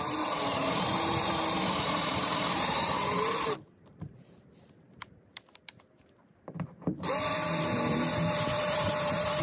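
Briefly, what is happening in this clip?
Cordless drill spinning a rivet removal tool's bit, drilling the heads off solid rivets in aluminium window trim.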